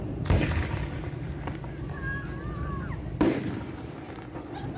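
Fireworks shells bursting overhead: two loud bangs about three seconds apart, each echoing briefly, over a low background rumble.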